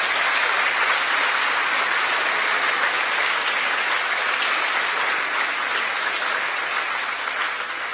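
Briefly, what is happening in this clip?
Audience applauding.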